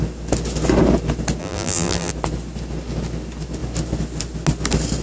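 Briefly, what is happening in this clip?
Handling noise from a phone held close to a motorcycle engine: scattered light clicks.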